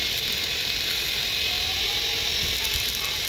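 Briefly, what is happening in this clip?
Stick (arc) welding: the electrode arc crackling and hissing steadily as steel rods are welded onto a bar grate.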